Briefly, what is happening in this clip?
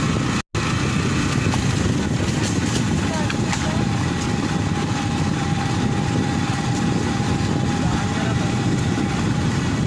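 Motorcycle engine running while riding, under a steady rush of wind on the microphone.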